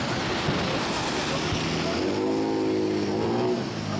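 Crowd of spectators chattering, with one voice drawn out for about a second and a half near the middle.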